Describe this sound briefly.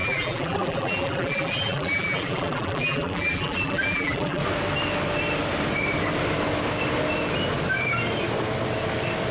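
Steady engine and road noise heard from inside a moving bus, with a scattering of short high chirps.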